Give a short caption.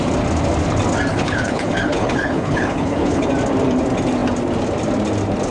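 Inside a 1949 two-axle Type N tram (a wartime KSW design) running along the track: a loud rumble of wheels and running gear that fades as the tram slows to a stop.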